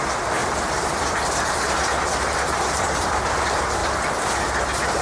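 Steady rain falling on leaves and wet paving stones: a constant even hiss with scattered individual drips.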